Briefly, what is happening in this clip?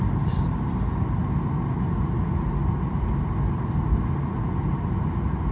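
Cabin noise of a Boeing 737-800 taxiing after landing: a steady hum and rumble from its CFM56-7B engines at idle thrust.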